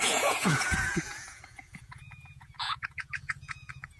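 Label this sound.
child laughter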